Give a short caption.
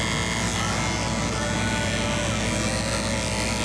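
Andis two-speed electric pet clipper with a #10 blade running steadily, shearing through the long wool of an English Angora rabbit.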